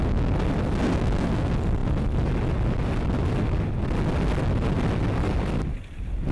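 Strong sandstorm wind buffeting the microphone: a continuous heavy rumble of gusts. It eases briefly about five and a half seconds in, then picks up again.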